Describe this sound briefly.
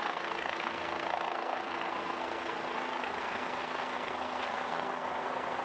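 Air-ambulance helicopter flying overhead and coming in low to land, a loud steady rotor and turbine noise.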